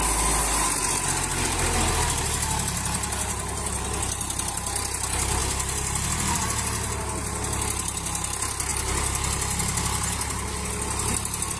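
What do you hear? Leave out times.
Sonalika DI 47 RX tractor's diesel engine running under load as it pulls a rotavator through the soil.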